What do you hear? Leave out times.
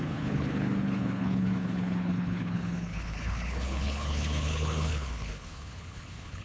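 Turbo-diesel truck engine revving hard at full throttle.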